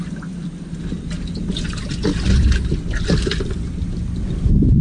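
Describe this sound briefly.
Water splashing and sloshing in a bass boat's livewell as largemouth bass are grabbed and lifted out, the fish thrashing in the water.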